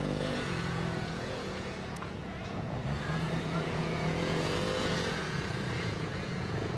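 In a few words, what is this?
motorcycle engine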